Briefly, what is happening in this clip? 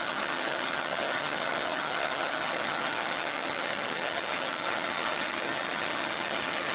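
Train running past on the tracks: a loud, steady rush of wheel and rail noise.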